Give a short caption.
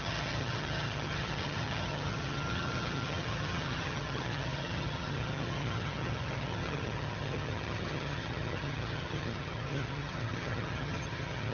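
Loaded tank cars of a crude-oil unit train rolling past on the rails, a steady rumbling noise with a strong low hum underneath, slowly getting quieter as the train pulls away.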